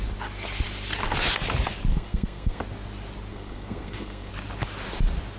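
Papers rustling and soft knocks as notes are handled and pages turned, over a low steady hum.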